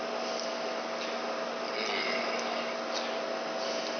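Steady electrical hum from bench equipment, with a short hiss a little past halfway.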